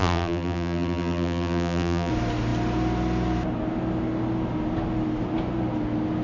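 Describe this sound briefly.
Chainsaw engine running at steady high speed, its pitch holding nearly even throughout.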